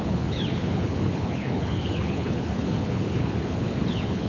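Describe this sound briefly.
Outdoor ambience: a steady low rush of breeze on the microphone, with three short, high, falling bird chirps.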